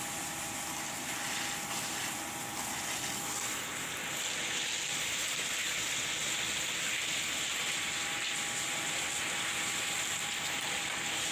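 Concrete-pouring site noise: a steady engine hum. From about four seconds in it is joined by scraping and light knocks of hand tools working wet concrete.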